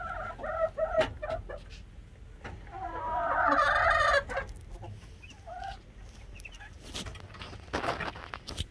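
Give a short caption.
Five-week-old chicks, mostly Leghorns, peeping and clucking, with several louder bursts of calls.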